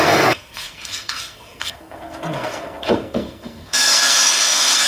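Propane torch flame hissing against the end grain of a 4x4, cut off abruptly about half a second in. Then come a few quiet knocks and rubs of the wood being handled. Near the end the chop saw starts running with a steady high hiss.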